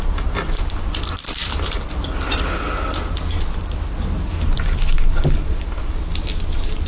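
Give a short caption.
Boiled prawns being shelled by hand, the thin shells crackling and snapping in irregular bursts, mixed with close-up chewing.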